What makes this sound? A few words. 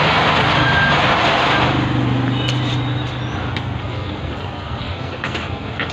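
vehicle engine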